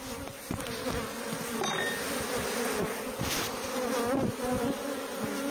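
Honeybees buzzing around an open hive: a steady hum from the mass of bees on a lifted comb frame, with single bees flying close by in short rising and falling buzzes, and a few light knocks.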